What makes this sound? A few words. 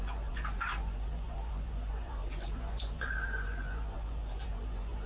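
computer mouse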